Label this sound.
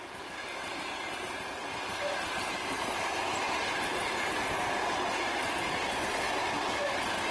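passenger train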